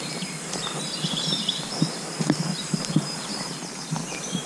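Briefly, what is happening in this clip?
Footsteps on a dirt woodland path, with small birds chirping in the background.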